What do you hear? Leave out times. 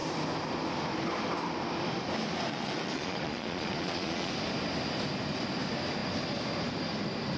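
A 1938 Tube Stock train on the London Underground pulling out of a deep-level station and running off into the tunnel: a loud, steady rumble and roar of wheels on rail, echoing in the tunnel.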